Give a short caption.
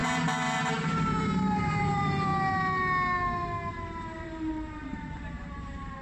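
Diesel dump truck engine running as the truck-and-trailer rig pulls forward.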